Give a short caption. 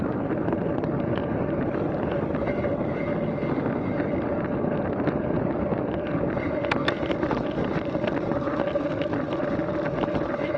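Steady engine drone, holding one pitch, with wind rushing over the microphone.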